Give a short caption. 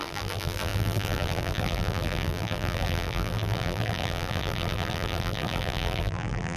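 Cub Cadet 7000-series tractor engine starting: a click.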